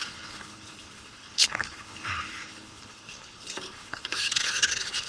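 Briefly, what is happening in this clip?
Rusty metal frame, caught on a fishing magnet, knocking and scraping against a concrete dock edge as it is hauled up out of the water by its rope.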